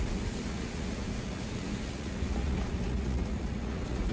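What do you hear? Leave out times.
Mitsubishi Fuso truck heard from inside the cab while driving in the rain: a steady engine hum under the hiss of tyres on the wet road and rain. A few heavier low rumbles come through now and then.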